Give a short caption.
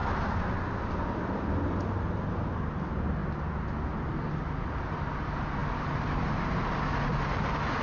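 City street traffic: a steady low engine hum.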